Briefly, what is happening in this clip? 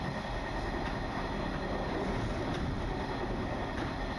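Train running at speed: steady wheel and rail noise mixed with wind rushing past, and a few faint clicks of the wheels over rail joints.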